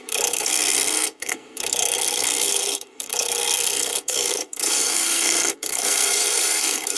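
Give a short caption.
A steel turning tool cutting a spinning eucalyptus burl blank on a wood lathe: loud scraping of wood being sheared away, in a run of passes broken by short gaps.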